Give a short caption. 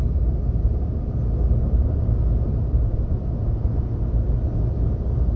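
Steady low rumbling background noise.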